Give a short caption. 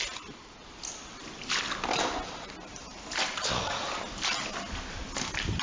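Boots squelching and sloshing through deep mud and standing water in an irregular run of wet footsteps, the mud sucking the boots in at each step.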